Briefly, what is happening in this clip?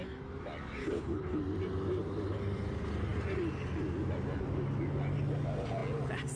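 Road traffic.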